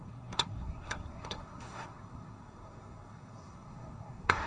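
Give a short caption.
Plastic clicks from a Vespa LX glovebox latch and lock mechanism worked by hand.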